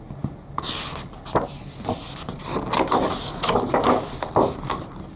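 A paper picture-book page being turned and pressed flat by hand: soft rustling and crinkling of paper with a few light clicks, starting about half a second in and busiest in the middle.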